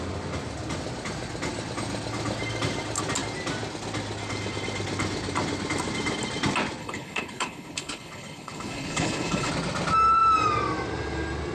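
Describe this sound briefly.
Light metal clicks and clinks from a hand pick working at a tapered roller bearing in a rotavator gearbox gear.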